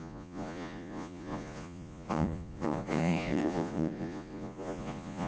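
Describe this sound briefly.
Plastic blister packs of model buses being handled on a shelf.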